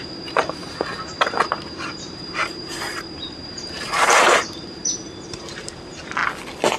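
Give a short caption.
Woven bamboo trays rustling and scraping as they are carried and set out to dry.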